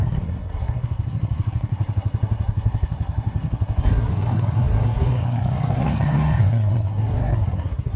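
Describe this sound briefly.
Off-road vehicle engine running steadily at low speed while crawling over a rocky trail, the throttle easing off briefly a few times, with clatter from the rough ground.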